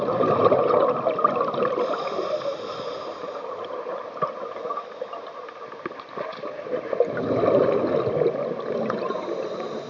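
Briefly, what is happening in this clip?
Scuba breathing through a regulator underwater.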